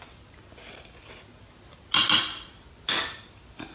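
Kitchen utensils clinking against a stainless steel cooker pot and the counter: two quick sharp clinks about two seconds in, then a third about a second later.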